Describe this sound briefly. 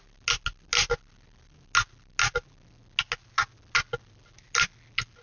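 Clear green glitter slime being squeezed, stretched and poked by hand, giving off many irregular sharp clicks: really clicky.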